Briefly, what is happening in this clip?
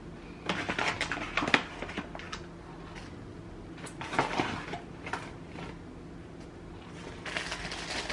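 Crinkling of resealable kraft-paper and plastic pouches and a tablespoon scooping powdered herbs, in three short bouts of rustles and clicks.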